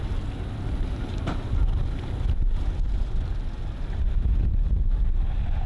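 Wind buffeting the microphone: a loud, gusty low rumble over faint outdoor background noise.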